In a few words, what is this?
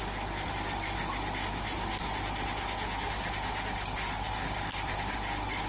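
pastel pencil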